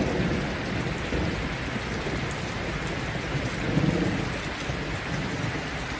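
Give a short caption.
Heavy rain falling steadily on a thatched roof, with rolls of thunder rumbling in and out several times.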